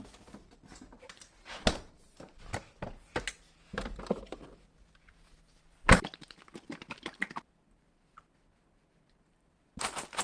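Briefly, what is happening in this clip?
Handling sounds: scattered clicks and knocks with two sharp knocks.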